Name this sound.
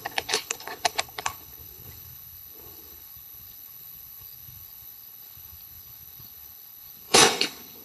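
rifle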